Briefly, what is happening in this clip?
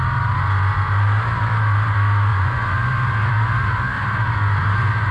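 A 360 sprint car's V8 engine running hard at racing speed, heard from the cockpit as a loud, steady drone that barely rises or falls from lap to lap.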